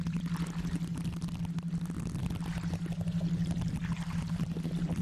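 Steady water noise over a constant low hum tone, the theta-wave tone of a subliminal audio track.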